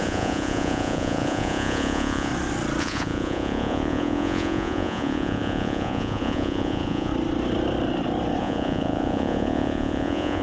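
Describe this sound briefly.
Enduro dirt bike engine running under load close to the microphone, the pitch wavering with the throttle as the bike climbs a rough trail.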